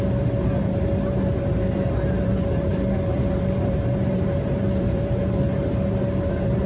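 Cabin noise inside an Embraer E190 airliner: a steady low rumble of its turbofan engines and rushing air, with one steady mid-pitched tone over it.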